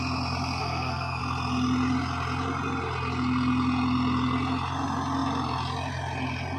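Diesel engines of a JCB 3DX backhoe loader and Powertrac tractors running steadily, a constant low hum, while the backhoe works its arm to load soil into a tractor trolley.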